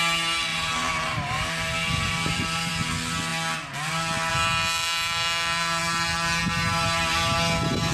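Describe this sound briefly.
Small combustion engine of a large radio-controlled truck running hard with a loud, buzzing note, far too loud for the truck. The pitch dips briefly a couple of times.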